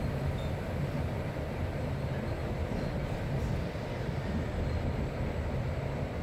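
Passenger train running, heard from inside the carriage: a steady low rumble.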